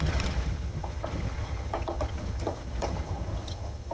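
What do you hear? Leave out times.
Scattered clicks and knocks from hands working a turntable's tonearm and controls before the record plays, over a steady low hum.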